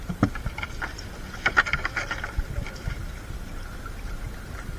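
Water splashing and sloshing around a person wading and handling a fishing net, over a steady low rumble of moving water on the microphone. A quick run of sharp splashes comes about one and a half seconds in.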